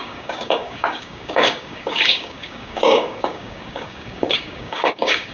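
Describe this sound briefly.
A hand stirring dry wheat flour and spices in a stainless steel bowl.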